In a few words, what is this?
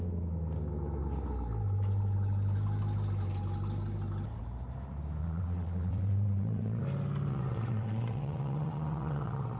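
SUV engine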